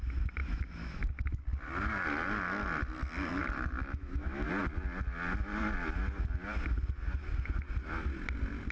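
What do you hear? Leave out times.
Motocross bike engine heard from the bike itself, revving hard and falling back again and again as it is ridden along the track, with a heavy wind rumble on the microphone.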